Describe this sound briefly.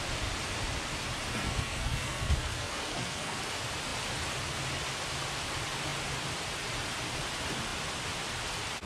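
Steady rain falling, an even hiss.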